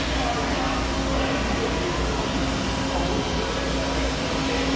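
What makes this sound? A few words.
machinery hum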